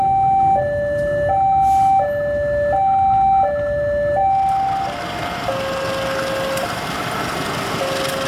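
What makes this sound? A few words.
siren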